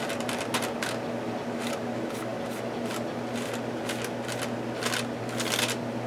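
Paintbrush working paint onto the paper page of an art journal: a run of short brushing and dabbing strokes at an irregular pace, over a steady low hum.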